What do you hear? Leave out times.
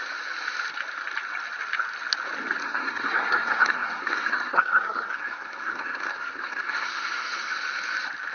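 Scuba diver's breathing heard underwater through the camera housing: exhaled bubbles gurgling in bursts.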